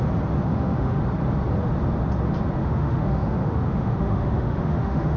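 Steady cabin noise inside an Embraer 195 airliner in flight, heard from a seat by the wing: its General Electric CF34 turbofan engines running and air rushing past the fuselage, deepest in the low end, with a faint steady high tone over it.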